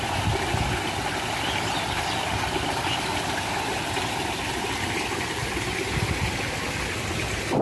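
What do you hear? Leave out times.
Shallow floodwater running steadily across a footpath, a continuous rushing trickle.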